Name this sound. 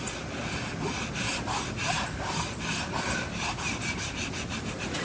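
pastel drawing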